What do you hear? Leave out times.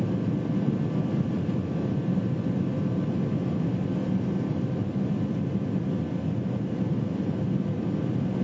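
Boeing 747 cabin noise in flight, heard from a window seat over the wing: a steady, deep rush of engine and airflow with faint steady engine tones above it.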